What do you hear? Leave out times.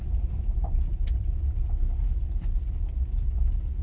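Car driving slowly.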